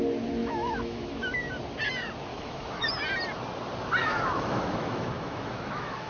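Surf washing with birds giving short calls about half a dozen times, fading out toward the end.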